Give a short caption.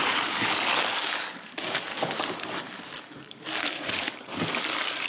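Packaging being crumpled and crinkled by hand, most likely the empty foil pack wrappers from the opened trading-card packs.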